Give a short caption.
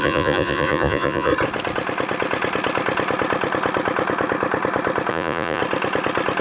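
A small engine running steadily at idle.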